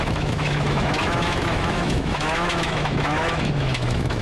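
Rally car engine heard from inside the cabin, pulling hard on a dirt stage. Its pitch climbs and drops several times as the driver works the throttle and gears, over a steady noise of tyres and road.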